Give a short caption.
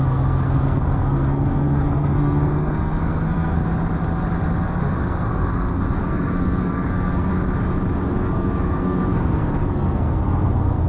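Ski-Doo Expedition 550 snowmobile's fan-cooled two-stroke twin engine running steadily under way.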